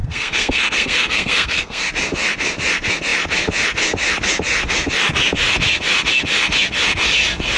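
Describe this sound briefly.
Hand pump inflating a wing's inflatable bladder, a rhythmic hiss of air and rubbing with each stroke.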